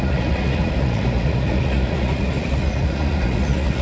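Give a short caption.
Freight cars rolling past, mostly covered hoppers with boxcars: a steady, loud rumble of steel wheels on rail, with a thin steady high whine over it.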